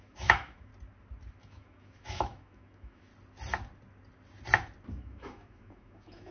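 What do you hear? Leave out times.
Kitchen knife slicing an onion on a wooden cutting board.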